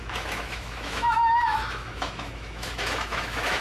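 A pet's brief high-pitched cry about one and a half seconds in, over the rustle of a paper gift bag being handled.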